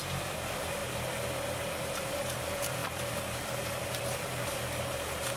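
Kubota BX compact tractor's small three-cylinder diesel idling steadily, with a shovel's blade scraping into gravelly soil a few times.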